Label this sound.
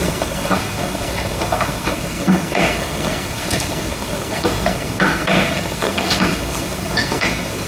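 wire connector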